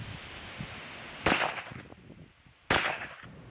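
Two pistol shots about a second and a half apart, each a sharp bang with a short tail.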